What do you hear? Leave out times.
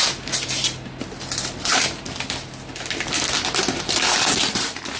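Plastic snack packaging crinkling and tearing as a boxed snack is unwrapped and opened, with clicks and taps from the cardboard box and the wrapped cakes being handled.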